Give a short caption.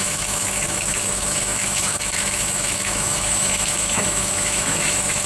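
Water from a garden hose running in a steady stream and splashing onto a dog and a wet concrete floor.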